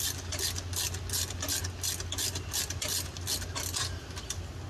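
A hand tool working on a truck's Cummins ISX engine makes a run of sharp metallic clicks, about four a second, with the loudest near the end; the clicking stops about three and a half seconds in. A steady low hum runs underneath.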